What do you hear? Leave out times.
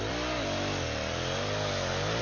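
KTM 950 Super Enduro's V-twin engine revving hard, its pitch swinging rapidly up and down as the rear wheel spins through loose sand on a climb.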